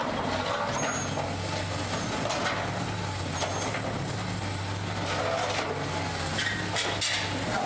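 Hydraulic excavator's diesel engine running steadily as it swings and works a hydraulic demolition shear, with a few sharp knocks and scrapes of debris, the loudest about six and a half seconds in.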